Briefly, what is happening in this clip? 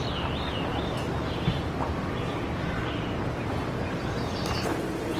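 Small birds chirping and calling in woodland over a steady background hiss.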